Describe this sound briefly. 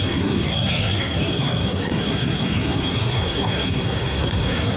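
Insects trilling steadily at several high pitches, with short bird chirps scattered throughout.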